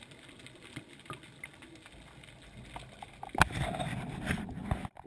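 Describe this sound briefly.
Scuba regulator exhaust bubbles heard underwater.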